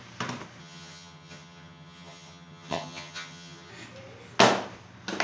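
Five short, sharp knocks or clicks spread unevenly, the loudest a little before the end, over a faint steady low hum.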